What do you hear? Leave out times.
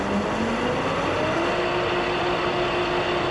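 Metal-turning lathe starting up.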